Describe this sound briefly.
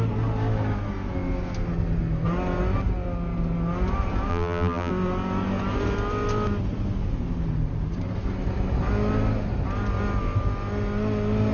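Mazda Miata race car's engine at full throttle on track, heard from inside the cabin: the engine note climbs repeatedly under acceleration and drops back at each gear change and braking zone.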